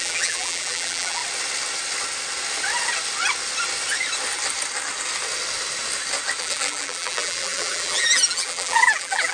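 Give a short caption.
Arçelik Mix Max electric hand mixer running steadily with a high-pitched motor whine, its beaters whipping eggs and sugar in a plastic bowl into a pale batter.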